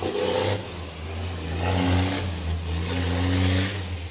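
Diesel semi-truck hauling a loaded dump trailer, its engine pulling hard under load as it drives away up a hill. The engine note swells about two seconds in and again near the end.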